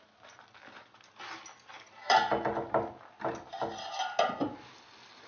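A steel lid being set over a kadhai of simmering masala gravy, with light metal clinks and scraping. A few short pitched squeal-like sounds come in the second half.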